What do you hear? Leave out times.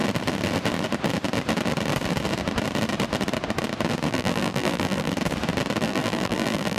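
Daytime aerial fireworks: a dense, unbroken barrage of overhead shells and firecrackers bursting, their bangs so close together that they merge into one continuous crackling rumble.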